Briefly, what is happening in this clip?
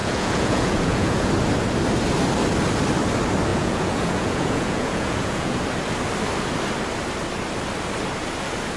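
Ocean surf breaking on a beach.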